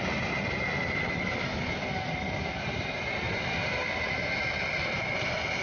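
Riding noise from a Ninebot electric scooter rolling along asphalt: a steady low rumble of tyres and wind, with a faint high whine held at one pitch.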